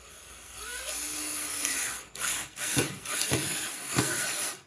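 Cordless drill driving a screw into a wooden strip, its motor speeding up and slowing in short runs, with three sharp knocks in the second half before it stops.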